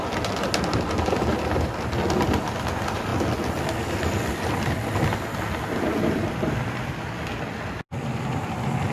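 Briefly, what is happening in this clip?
HO-scale model train running past on the layout track: the rattle of small wheels on the rails over the hum of the locomotive's motor.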